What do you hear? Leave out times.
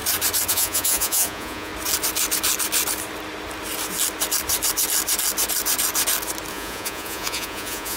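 Fine 600-grit sanding sponge rubbed in quick short strokes over a small wooden wheel hub, a light scratchy rasp in several bouts with short pauses between them: the finishing pass of the sanding.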